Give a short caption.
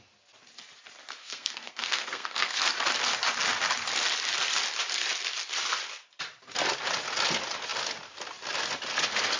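Newspaper being crumpled and packed by hand into a fireplace grate to lay a fire, in two long spells of dense crinkling.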